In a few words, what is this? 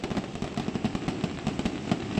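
fireworks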